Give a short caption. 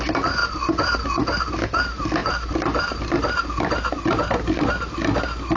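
Homemade Pringles-tube Stirling engine running at a steady speed, its moving parts giving a rhythmic squeak that rises and falls in pitch.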